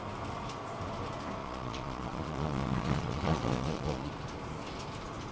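Tram running on its rails, heard from inside the car: a steady rumble of wheels and motor with a few light clicks. It grows louder for about a second, around two and a half seconds in.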